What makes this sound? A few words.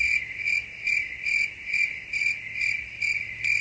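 cricket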